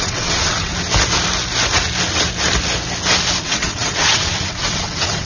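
Disposable plastic gloves crinkling and rustling in irregular crackles as hands roll and squeeze a seaweed-wrapped gimbap roll, over a low steady hum.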